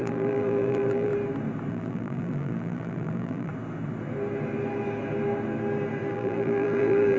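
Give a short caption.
Union Pacific locomotive's Nathan K5HL five-chime air horn sounding a series of blasts.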